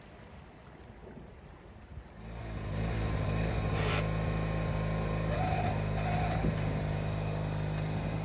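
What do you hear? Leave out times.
Garden tractor engine running steadily under load while pulling a single-bottom plow through turf.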